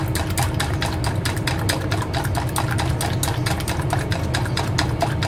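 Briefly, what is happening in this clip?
Chopsticks beating eggs in a stainless steel bowl.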